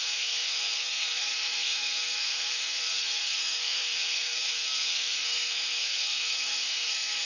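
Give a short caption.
DoAll toolpost grinder's freshly dressed wheel grinding a turning steel bushing on a lathe: a steady grinding hiss over the grinder's running motor.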